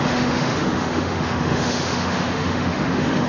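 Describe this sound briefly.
Steady low drone of the lake freighter CSL Assiniboine's engines as the bulk carrier passes close by, under the rush of its bow wash and choppy water, with wind buffeting the microphone.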